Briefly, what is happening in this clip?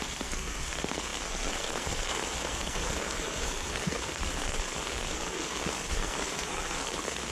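Steady rain falling on paved ground and surfaces, an even hiss throughout.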